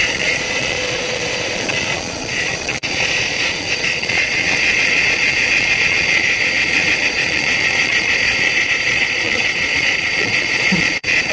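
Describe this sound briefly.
Bench grinder wheel working the steel cylinder of a pneumatic chipping hammer, cleaning off rust.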